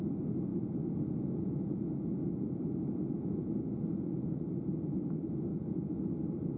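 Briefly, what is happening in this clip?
Steady cabin noise of a Garuda Indonesia Boeing 737-800 climbing after takeoff: an even, low rumble of the engines and the air rushing past the fuselage.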